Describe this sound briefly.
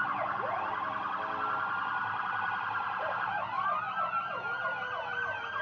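Several emergency vehicle sirens wailing at once, their pitches rising and falling out of step with one another, over a steady low rumble of truck engines.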